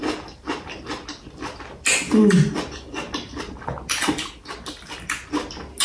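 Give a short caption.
Close-miked crunching and chewing of cucumber.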